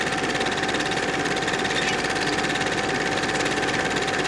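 Film projector running, a fast, even mechanical clatter with a steady whine.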